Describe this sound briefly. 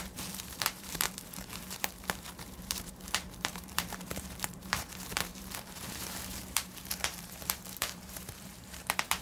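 Plastic bubble wrap bubbles popped one by one between the fingers: sharp, irregular pops, with the plastic sheet crinkling as it is handled.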